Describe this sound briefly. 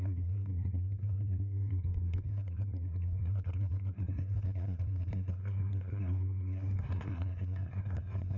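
Loud, steady low rumble of wind and road vibration picked up by a GoPro camera mounted on a moving bicycle's seat post.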